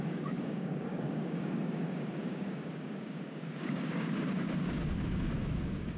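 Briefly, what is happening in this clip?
Ocean surf washing onto a sandy beach, with wind rumbling on the microphone.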